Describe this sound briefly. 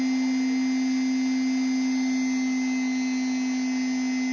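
Electric rotary tool (rated to 38,000 rpm) running free with a small mounted abrasive point, turning at about 14,000–15,000 rpm on a low speed setting.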